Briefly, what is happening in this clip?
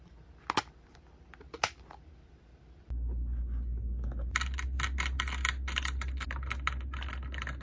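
Small plastic beads clicking and rattling as a hand picks and rummages through them in clear plastic compartment boxes.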